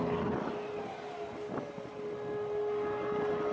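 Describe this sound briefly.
Wind noise on the microphone over a steady hum.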